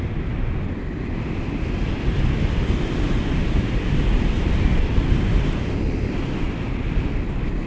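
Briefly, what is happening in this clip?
Airflow of a tandem paraglider in flight buffeting the camera's microphone.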